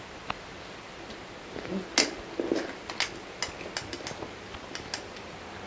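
Kittens scuffling on a hard floor: a run of faint clicks and light taps over about three seconds, otherwise near silence.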